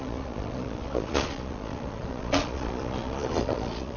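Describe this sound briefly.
Tableware clinking and knocking in a small restaurant: about six short sharp clicks and knocks scattered over a steady low background hum.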